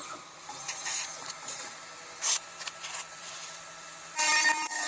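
CNC router being set up: light clicks, a low steady hum and a few short gliding motor whirrs. About four seconds in, a loud steady machine whine starts abruptly and keeps running.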